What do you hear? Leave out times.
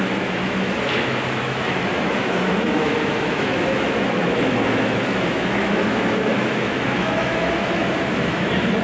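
Steady rushing background noise, as of a fan or ventilation, with faint low murmuring here and there.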